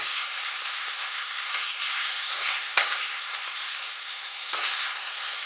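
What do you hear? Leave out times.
Chicken wings sizzling in sauce in a frying pan while a wooden spoon stirs them, knocking against the pan a few times with sharp clicks.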